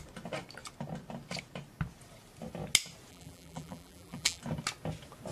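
Small plastic clicks and scrapes from a Glock 17 magazine being taken apart by hand, the floor plate being worked loose from the magazine tube. Sharp clicks stand out about three seconds in and again near the end.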